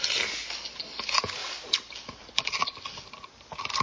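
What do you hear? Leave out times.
Close-up eating sounds: a metal spoon clinking and scraping inside a glass jar of liquid, mixed with chewing, as an irregular string of sharp clicks and taps.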